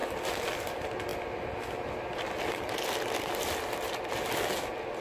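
Black plastic parcel wrapping crinkling and rustling as it is handled and opened, in irregular louder bursts.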